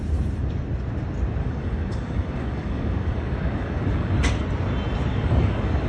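Steady low rumble on a phone's microphone, with a single sharp click about four seconds in.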